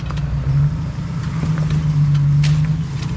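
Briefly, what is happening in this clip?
Jeep engine running steadily at low trail speed.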